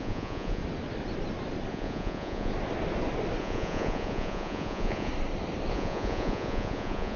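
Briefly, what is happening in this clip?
Surf breaking and washing up the beach, with wind buffeting the microphone.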